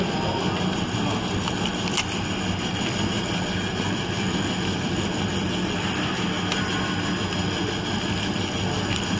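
Flyer bag converting machine running steadily with a low hum, with a sharp click about one and a half seconds in.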